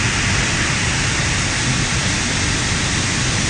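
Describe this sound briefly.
Steady rushing of water pouring over a low waterfall and running down a shallow, rocky creek, an even hiss with a low rumble beneath.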